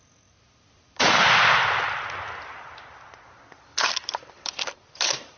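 A single turkey-shotgun blast about half a second in, its report rolling away over a couple of seconds. A few seconds later come several short bursts of thrashing and flapping in the dry brush as the shot gobbler flops.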